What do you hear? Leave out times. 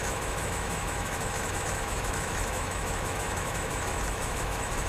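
Steady room hum and noise.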